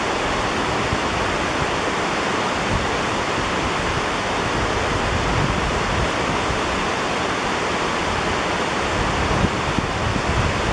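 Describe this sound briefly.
Steady rushing noise like a mountain stream or waterfall, even throughout.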